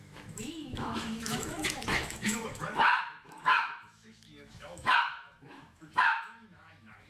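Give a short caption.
Two small dogs play-fighting.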